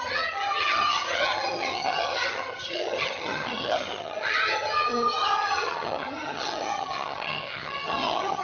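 A crowd of children shouting and laughing over one another, many high voices at once with no single speaker standing out.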